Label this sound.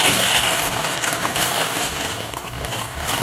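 rain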